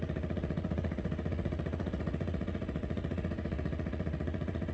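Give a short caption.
Motorcycle engine idling steadily through a long slip-on exhaust with its dB killer removed.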